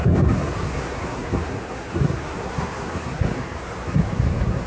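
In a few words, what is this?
thunder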